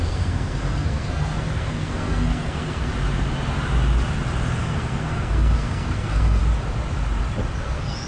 Captação feita em uma manha pouco movimentada na Praca da Matriz, zona comercial da cidade de Cruz Das Almas-Bahia. Aparelho utilizado um PCM DR 40.
Bahia, Brazil, 2 March 2014, 09:00